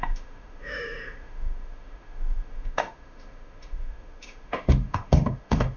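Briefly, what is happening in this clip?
Scattered computer mouse clicks at a desk.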